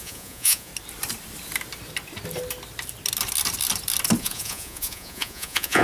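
Ratchet and socket clicking, with small metal tools clinking, while a fitting is worked loose on the high-pressure oil rail of a Ford 6.0 Powerstroke diesel. A louder metallic knock comes near the end.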